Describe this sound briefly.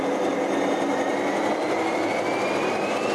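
Large locomotive diesel engine of over 3000 hp running hard with its valve gear exposed, a loud steady mechanical drone.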